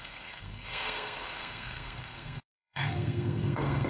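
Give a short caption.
Corned beef and egg patties sizzling in hot oil in a frying pan, with a spatula scraping and turning them.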